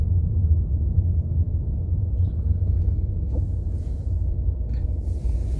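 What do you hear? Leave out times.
Steady low rumble of a car being driven, engine and road noise heard from inside the cabin.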